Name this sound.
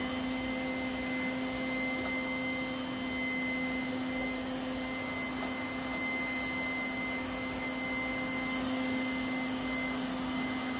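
blower vacuum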